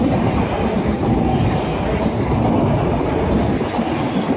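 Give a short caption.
Double-deck suburban electric train moving along the platform.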